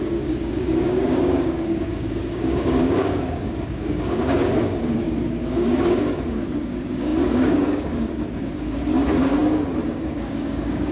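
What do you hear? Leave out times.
A race car's engine running in the paddock and being blipped over and over.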